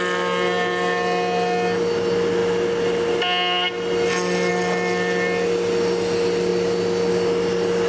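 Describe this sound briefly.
Table-mounted router running with a bearing-guided template cutter taking a full-depth cut in a solid guitar body. It gives a steady whine, with a higher ringing that comes and goes several times as the load changes. The pitch of the cut tells the operator how much wood is being removed.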